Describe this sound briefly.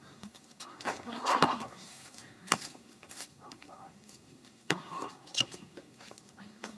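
A basketball bouncing on an asphalt court and hitting the backboard and rim, as sharp, irregular thuds with gaps between them. Short shouts from the players come in a few times.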